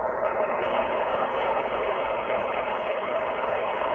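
Shortwave receiver static and hiss from a Kenwood R-1000 tuned to an AM station, with no voice coming through. About half a second in, and again about a second in, the RadioShack DSP noise-reduction unit's bandwidth switch is clicked a step wider, and each time the hiss turns brighter.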